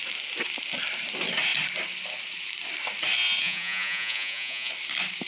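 Stick welder's 6013 electrode being scratched and tapped on a snowmobile ski's steel wear bar to strike an arc: a steady faint hiss, a few sharp clicks and a short buzz about three and a half seconds in. The rod is stubborn and won't hold an arc.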